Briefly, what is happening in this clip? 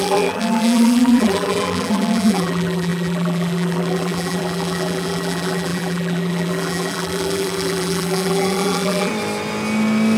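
Ferrari 488 GT Modificata's twin-turbo V8, heard from inside the cockpit, accelerating out of a slow corner in first gear. The note climbs.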